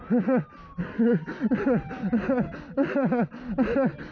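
A man laughing in a long run of short, breathy "ha" bursts, about three a second.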